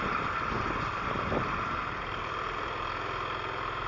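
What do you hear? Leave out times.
A vehicle's engine running steadily under travel noise, with a few short knocks.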